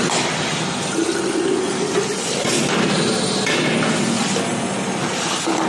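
Semi-automatic aerosol can filling machine for PU foam at work: sharp metallic clacks as the tin-plate cans are set under and against the filling heads. Two louder sudden clack-and-hiss bursts come about two and a half and three and a half seconds in, the second fading out over about a second.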